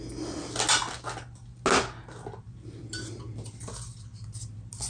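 Handling noises on a craft table: a sharp knock about a second in and a louder one about two seconds in, with light taps and rustling as a cardboard tag and small tools are picked up and set down.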